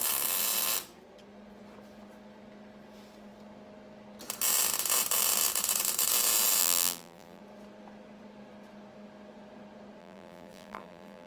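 Arc welder tack-welding a catalytic converter onto an exhaust pipe: two bursts of steady arc hiss, the first stopping about half a second in, the second lasting about two and a half seconds from around four and a half seconds in. A low steady hum sits underneath between the bursts.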